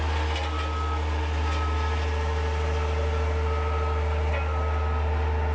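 Loud, steady low mechanical hum, with a short high beep repeating about once a second.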